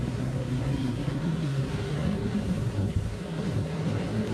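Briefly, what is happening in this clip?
Car engine and tyre noise on a wet road, heard from inside the cabin.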